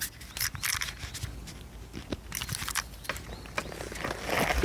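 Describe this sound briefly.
Irregular clinks, clicks and rustles of hands handling camping gear: a small metal LED lantern being fitted together, and twigs being fed into a small folding wood stove.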